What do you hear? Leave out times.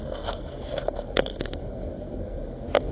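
Steady rumble of surf breaking on rocks.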